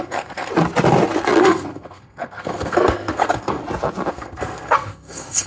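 Slime being squeezed and worked by hand: irregular sticky crackles and squelches, with a few short squeaks about half a second in.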